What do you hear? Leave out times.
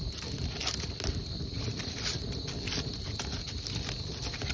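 Wood fire crackling, with sharp scattered pops from the burning logs, over a steady high chirring of insects.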